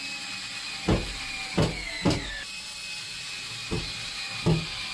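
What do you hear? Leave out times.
Cordless drill-driver working into the plasterboard ceiling.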